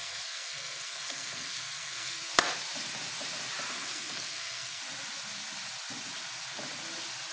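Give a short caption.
Beef strips frying in a wok with butter, onion and garlic: a steady sizzling hiss. A metal spatula scrapes and knocks against the wok as the meat is stirred.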